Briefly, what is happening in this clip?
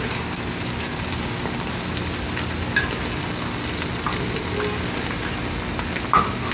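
Egg mixture sizzling quietly in a frying pan as the omelette sets, with a spatula scraping and tapping against the pan a few times.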